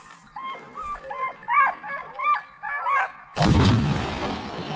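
Hunting hounds baying in quick repeated calls as they run boar, then a single loud rifle shot about three seconds in, its report rolling away in a long echo across the slope.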